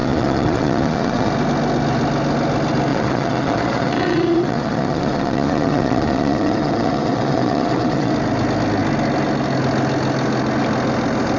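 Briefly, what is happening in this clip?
Thomas Built Saf-T-Liner C2 school bus engine running steadily at low speed, heard from the driver's seat inside the cab.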